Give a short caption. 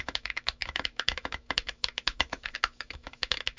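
Continuous fast typing on a Drop ALT High Profile mechanical keyboard fitted with Akko Lavender switches and SA-profile Oblotzky keycaps.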